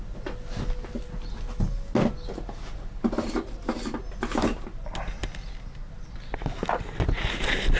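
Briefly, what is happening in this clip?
Handling noise from a disassembled electric fan motor being picked up and moved: irregular clicks, rustles and knocks.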